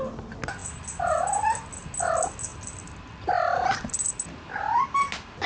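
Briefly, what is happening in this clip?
Tuxedo cat giving a string of short trills and squeaks, about seven, each one bending up or down in pitch. A thin, high pulsing tone sounds faintly behind the first few.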